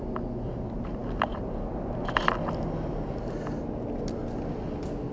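Steady low rumble, with a few sharp clicks and taps scattered through it as fishing tackle is handled.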